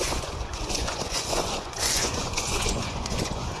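Footsteps of a person walking at an even pace, crossing grass onto a dirt path, with light rustle from the handheld camera.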